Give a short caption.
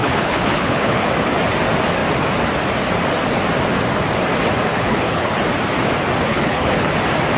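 River rapids rushing over rocks: a steady, unbroken wash of water noise that does not change in level.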